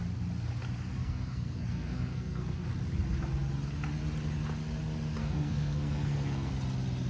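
A motor engine running steadily with a low hum, its pitch shifting slightly partway through.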